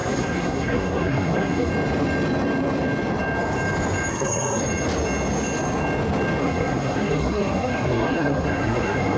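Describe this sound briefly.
Freight cars rolling past close by at a level crossing: a steady rumble and rattle of wheels on the rails, with the crossing's warning bell ringing steadily underneath.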